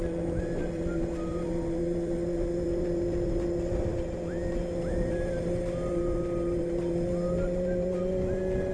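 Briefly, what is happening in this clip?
Honda CBR250R motorcycle engine running steadily under way, with wind and road noise.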